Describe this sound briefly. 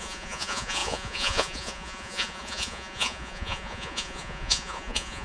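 Close-up chewing and crunching of crispy honey-glazed fried chicken: a scatter of small, irregular crackling clicks at a low level.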